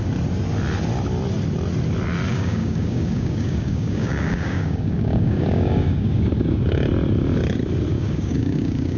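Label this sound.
motorcycle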